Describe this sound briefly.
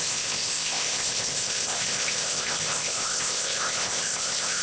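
Water running steadily through a bathtub drain pipe, heard as an even hiss. The tub strainer fitting and the trap on this drain are leaking.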